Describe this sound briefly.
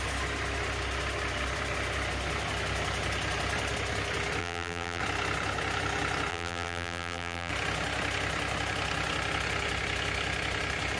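Cummins ISX 15-litre inline-six diesel engine running on a test stand at a steady idle.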